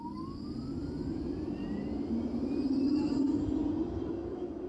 Soundscapes > Urban
final tram 30
tram, hervanta, finland